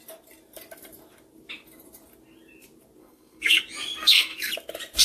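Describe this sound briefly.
Budgerigars chirping.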